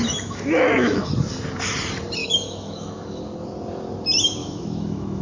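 A young man's drawn-out cry of distress about half a second in, then a few short high bird chirps in the background.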